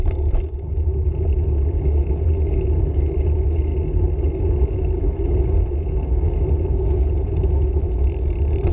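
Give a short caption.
Steady low rumble of road and wind noise on the microphone of a camera travelling along a paved street, with a few sharp clicks and knocks.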